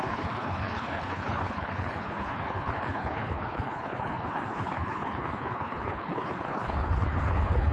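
Steady traffic noise from a busy road, an even hiss of passing vehicles, with a low rumble coming in near the end.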